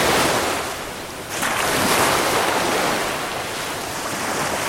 Soundscapes > Urban
WATRSurf-Gulf of Mexico small waves breaking on beach, seagulls, Perdido Pass, morning QCF Gulf Shores Alabama Zoom H1n
Early morning surf at Perdido Pass, Alabama. Summer. waves, wind, nearby traffic, birds